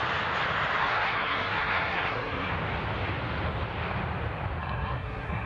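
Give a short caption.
Twin-engine jet airliner at takeoff power climbing out, its engine noise heard from behind.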